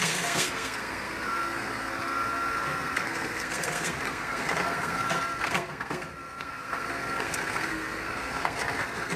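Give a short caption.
JCB 3CX backhoe loader's diesel engine running, with a high hydraulic whine that comes and goes as the backhoe arm and bucket work, and scraping and knocking of steel rebar bundles against the bucket.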